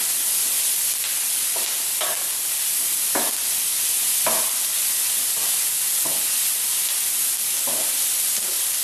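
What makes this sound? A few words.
frying pan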